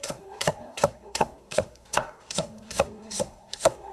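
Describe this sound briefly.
Kitchen knife slicing green onion on a thick end-grain wooden cutting board: one knock.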